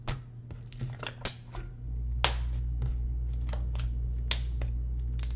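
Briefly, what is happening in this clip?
Glossy clicky slime pressed and poked by hand, giving sharp, irregular clicks and pops in quick spells.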